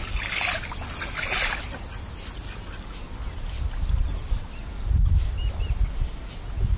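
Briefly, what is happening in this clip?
Cast net being hauled and swished through shallow water.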